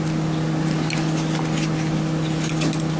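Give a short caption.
Small pliers clicking and ticking against steel wire as the wire's bends are squeezed tight, a few sharp light ticks here and there.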